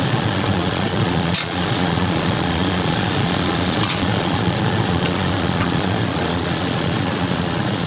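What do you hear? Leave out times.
Steady loud roar of a glassblowing workshop's gas furnaces and blowers.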